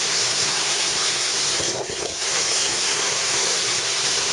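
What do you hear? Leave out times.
Heavy wind-driven rain and strong gusting wind in a severe storm: a loud, steady rushing noise.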